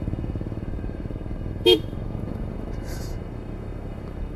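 Honda Vario 125 scooter's single-cylinder engine running at a steady cruise, with one short, loud horn beep about one and a half seconds in.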